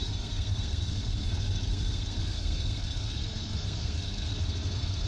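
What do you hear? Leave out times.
Experimental ambient noise track.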